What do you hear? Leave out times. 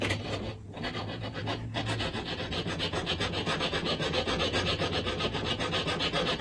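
A small hand file rasps in quick, even strokes across the ends of a metal ring seat, filing the edges flat to prepare them for soldering.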